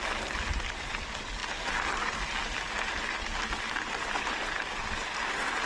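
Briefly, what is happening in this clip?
Mountain bike rolling over a rocky desert dirt trail: tyres crunching on gravel with scattered small clicks and knocks, and wind rumbling on the microphone.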